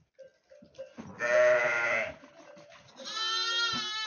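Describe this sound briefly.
Sheep bleating.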